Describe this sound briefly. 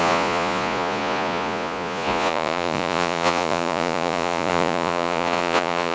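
Surf washing onto a sandy beach: a steady rush of waves, with wind blowing on the microphone.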